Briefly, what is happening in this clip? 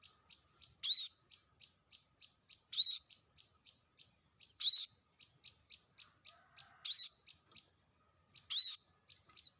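Brown-throated sunbird calling.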